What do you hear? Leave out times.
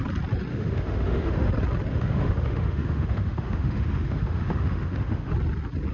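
Steady rumble of wind and road noise from a sport motorcycle ridden at speed, the wind buffeting the microphone.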